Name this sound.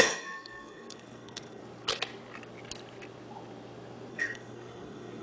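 egg cracking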